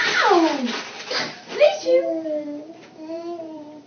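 A baby vocalizing without words: a long falling squeal, a short rising call, then a held, wavering 'aah' for the last two seconds.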